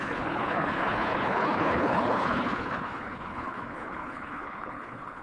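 A road vehicle driving past: its noise swells to a peak about one and a half seconds in, then fades away.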